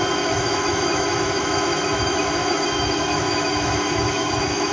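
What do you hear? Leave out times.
Electric meat grinder with a sausage-stuffing horn running steadily while sausage is stuffed into natural casing. It gives an even motor whine of several steady tones.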